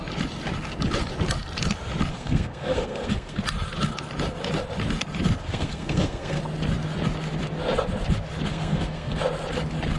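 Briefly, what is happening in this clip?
Walking footsteps of a person and a large dog on an asphalt street, a steady rhythm of short steps.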